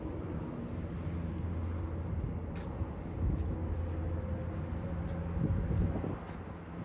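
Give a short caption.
Steady low engine drone that holds level without rising.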